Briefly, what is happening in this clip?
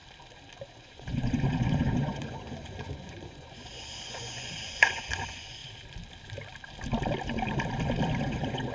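Scuba diver breathing through a regulator underwater.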